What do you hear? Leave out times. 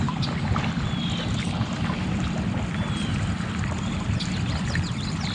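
Water trickling and lapping around a kayak, with a steady low rumble and a few faint, short, high bird chirps.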